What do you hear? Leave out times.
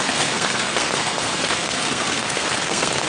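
Steady rain falling on hard surfaces, an even hiss with scattered sharp drop ticks.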